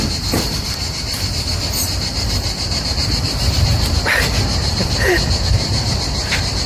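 Steady high-pitched drone of insects, with a few brief falling cries or squeals scattered through it.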